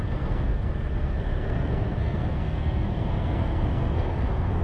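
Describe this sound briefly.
Motorbike engine running steadily under heavy wind rumble on the microphone while riding along a road.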